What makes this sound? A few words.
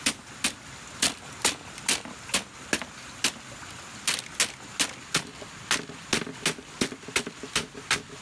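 knocking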